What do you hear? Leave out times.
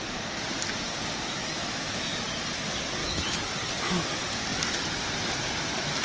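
Steady rush of water from a cascading stream, with a few faint knocks.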